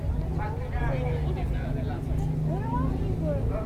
El Prado, Cochabamba, Bolivia - El Prado, Cochabamba
por Nelson Marca
23 September 2013, 10:18